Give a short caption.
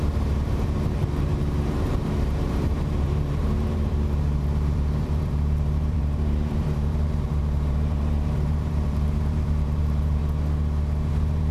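Piper PA-28-140 Cherokee's four-cylinder Lycoming engine and propeller droning steadily in flight, heard inside the cabin.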